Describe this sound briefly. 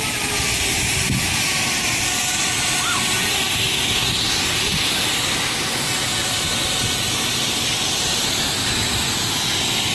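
An aircraft flying overhead, a steady engine drone whose faint tones shift slightly in pitch as it passes.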